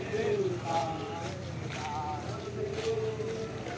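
A column of marching soldiers singing a marching chant together, with long held notes.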